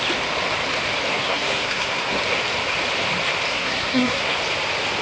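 Steady rushing of flowing floodwater, an even hiss with no break, with one brief short sound a little after three and a half seconds in.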